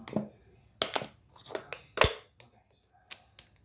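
Thin plastic water bottle crinkling and crackling as it is handled, in a few sharp crackles with quiet gaps between them, the loudest a little over two seconds in.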